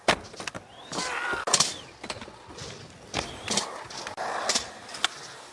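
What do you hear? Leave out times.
Skateboards rolling on concrete, with repeated sharp clacks of boards popping and landing.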